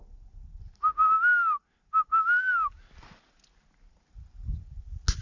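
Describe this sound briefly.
A person whistling close by.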